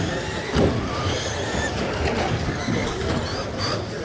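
Electric radio-controlled stock-class trucks racing on an indoor carpet track: motor whines rising and falling over a steady mix of running noise, with one loud thump about a second in.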